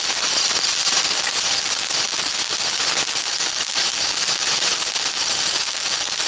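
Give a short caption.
A 36-inch gold wire sparkler burning: a steady hiss with scattered small crackles.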